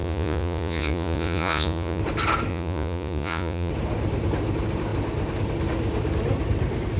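Dump truck engine running steadily at idle, with a few short clicks or knocks over the rumble.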